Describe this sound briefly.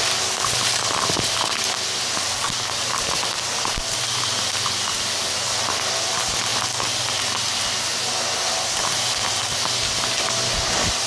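Hart stick vacuum running over carpet.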